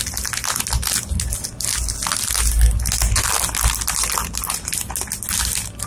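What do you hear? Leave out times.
Clear plastic packaging bag crinkling in irregular bursts as hands open it and slide a pair of football socks out.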